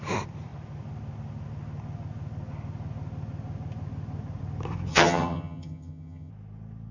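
A single rifle shot from a 16-inch-barrel .308 AR-10-type carbine fitted with a Battle Comp muzzle brake, about five seconds in, over a steady low engine hum.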